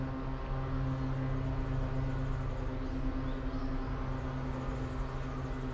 shusui-tei, Imperial Palace, Kyoto - autumn sounds